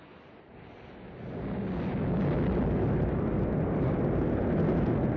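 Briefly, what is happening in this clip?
Rocket engines at liftoff.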